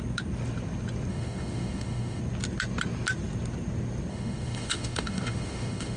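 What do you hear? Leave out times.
Scattered sharp clicks and taps, about seven in all, from gloved hands handling the plastic ice auger motor while packing grease around its shaft.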